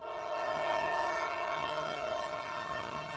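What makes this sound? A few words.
train horn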